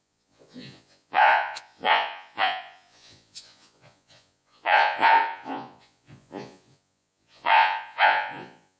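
White puppy barking at a brush, in three bursts of two or three sharp barks, with a few softer barks between.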